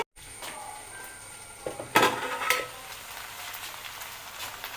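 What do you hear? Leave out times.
Sliced ivy gourd stir-frying in a metal kadai: a spatula scrapes and knocks against the pan over a sizzle.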